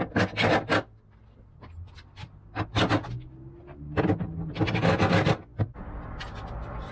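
Cordless 12-volt driver run in several short bursts, driving in the bolts of the plastic CVT clutch cover. The longest and loudest burst comes about five seconds in.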